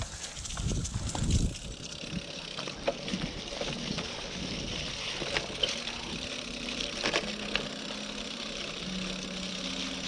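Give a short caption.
Cyclocross bike ridden over a leaf-covered forest dirt trail: tyres rolling and the chain and frame rattling in sharp clicks.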